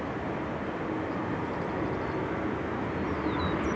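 Distant jet engines of a taxiing cargo airliner, a steady noise that grows slightly louder toward the end.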